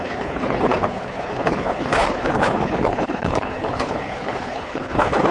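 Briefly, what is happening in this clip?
Case 580 Super M backhoe's four-cylinder diesel engine running steadily, with gusty wind buffeting the microphone.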